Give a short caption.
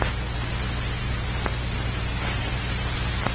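Worn old film soundtrack with no narration: steady hiss and mains hum, broken by a few faint, irregular clicks.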